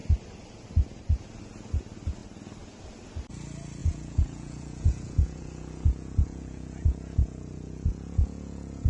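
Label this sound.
music beat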